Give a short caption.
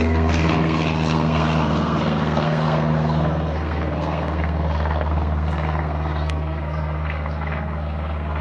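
PZL-110 Koliber 160A light aircraft climbing out at take-off power, its four-cylinder Lycoming O-320 engine and propeller growing louder as it approaches and passes overhead, the pitch dropping as it goes by.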